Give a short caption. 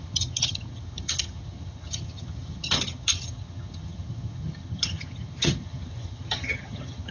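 Light clicks and taps of small parts and tools being handled.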